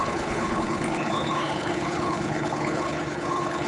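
Yard tractor engine running steadily while backing a trailer, its reversing alarm giving repeated short beeps.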